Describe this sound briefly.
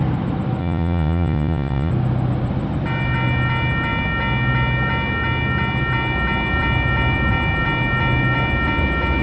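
Diesel locomotives 2054 and 2051 working at full throttle up a grade, a low engine drone growing louder as the train approaches.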